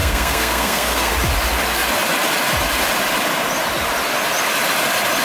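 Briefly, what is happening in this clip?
Ocean surf washing steadily onto the beach.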